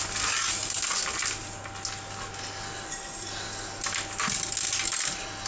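Hands rubbing coarse aromatic salt with rosemary and grated citrus zest over the skin of a raw duck in an aluminium roasting tray: soft crackling and scratching in two spells, at the start and again about four seconds in.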